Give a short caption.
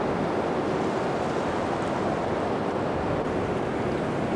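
Steady rain falling on a shallow puddle and wet pavement: an even, continuous patter.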